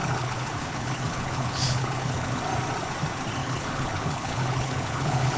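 Steady low engine and road hum heard from inside a moving car's cabin.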